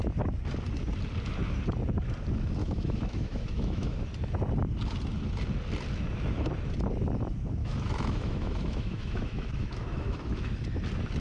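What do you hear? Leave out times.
Wind buffeting the microphone of a camera on a mountain biker riding downhill: a heavy, steady rumble with a rushing hiss that drops back briefly a few times.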